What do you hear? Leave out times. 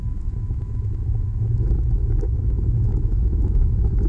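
Wind rumbling on the microphone of a camera on a moving bicycle, joined by passing car traffic.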